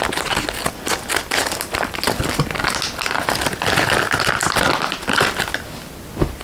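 Plastic parts packet and bubble wrap crinkling and crackling as the packet is cut open with scissors and a small part is pulled out. The crackling stops about five and a half seconds in, and a single soft thump follows near the end.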